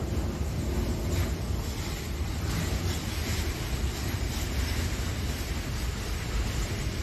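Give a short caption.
Container freight train hauled by an E483 electric locomotive passing close by: a loud, steady rumble and rattle of wheels on rails as the container wagons roll past.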